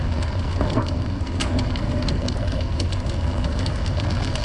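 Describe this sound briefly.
Steady, even drone of a vehicle in motion, a low motor hum with running noise over it and small scattered ticks and knocks.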